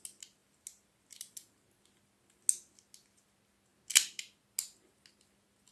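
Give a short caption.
Small plastic clicks and snaps from a green Bakugan figure as its hinged plastic parts are folded shut into a ball: a string of short, sharp clicks.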